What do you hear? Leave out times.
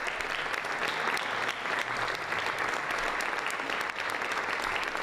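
Theatre audience applauding a curtain call.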